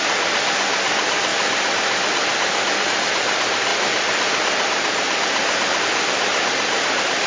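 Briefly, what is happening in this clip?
Beechcraft Bonanza's piston engine and propeller running at takeoff power during the takeoff roll, heard from inside the cabin as a steady, even drone.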